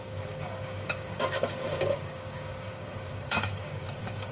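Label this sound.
spoon and bowl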